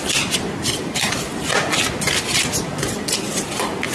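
Tarot cards being shuffled by hand: an irregular string of short, crisp card snaps and swishes.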